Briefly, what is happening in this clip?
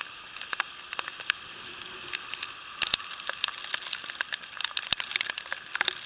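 Floodwater running over a track and a stream in spate make a steady rushing hiss.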